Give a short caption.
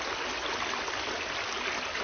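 Waterfall and river water rushing steadily, an even, unbroken hiss.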